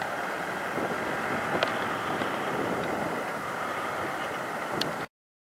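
New Holland 8560 tractor's six-cylinder diesel engine running steadily under load, pulling a reversible plough through the field, with a couple of faint clicks. The sound cuts off abruptly about five seconds in.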